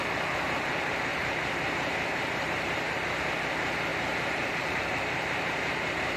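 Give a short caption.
Steady outdoor urban background noise.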